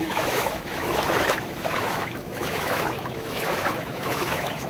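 Footsteps wading through shallow floodwater, a soft swish and splash about once a second.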